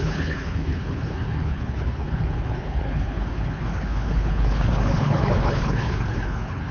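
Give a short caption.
Road traffic noise.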